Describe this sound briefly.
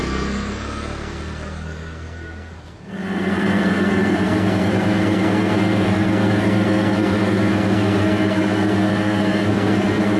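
Small motor scooter engine sound, added as an effect for the toy scooter being pushed along.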